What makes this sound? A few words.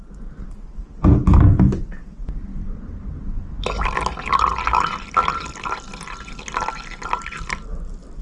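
pouring liquid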